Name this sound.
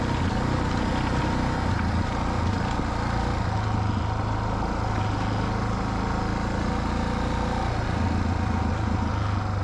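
motorcycle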